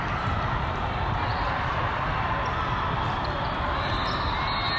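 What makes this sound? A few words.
volleyball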